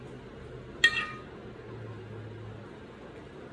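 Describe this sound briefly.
Metal spoon clinking against a pan while spooning out sauce.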